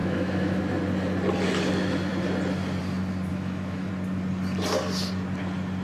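Wooden spoon stirring custard in a metal skillet over a gas burner, with a couple of brief scraping sounds, over a steady low hum.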